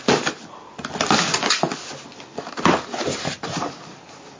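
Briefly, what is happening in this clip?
Knife slitting the packing tape on a cardboard box and the flaps being pulled open: irregular scraping, tape tearing and cardboard rustling, with a couple of sharp knocks.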